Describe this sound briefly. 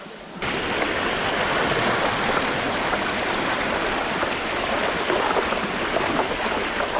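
Creek water rushing steadily.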